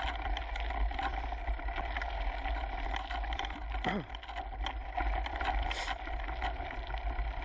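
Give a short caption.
Kona Coiler mountain bike rolling fast down a gravel trail: steady tyre noise on loose grit with constant small rattles and clicks from the bike and the handlebar-mounted GoPro housing, over a deep rumble of wind buffeting.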